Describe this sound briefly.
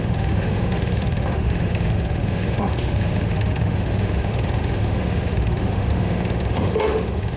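A steady low hum like a running motor, with a few light knocks and scrapes from a plastic mixing bowl as chocolate cake batter is emptied into a cake pan.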